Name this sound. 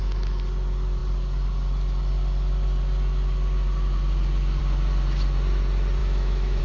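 car engine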